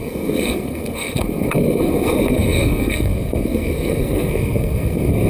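Wind rushing over a helmet-mounted camera and the scrape of sliding on snow, getting louder as speed picks up, with one sharp click about one and a half seconds in.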